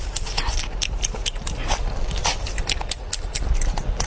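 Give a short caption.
Close-miked chewing and biting of crusty fried meat: a quick, irregular run of sharp crunchy clicks over a steady low hum.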